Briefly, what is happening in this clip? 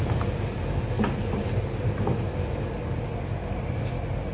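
Wooden spatula stirring diced tomato through a simmering sauce in a non-stick frying pan, with a few light taps against the pan. A steady low rumble runs underneath and is the loudest sound.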